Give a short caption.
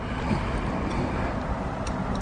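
Steady low outdoor background rumble.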